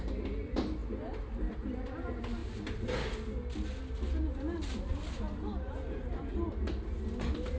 kottbusser damm, arab pide - 16 stück
19.03.2009 14:00, 16 pieces od arab pide bread
19 March 2009, 14:00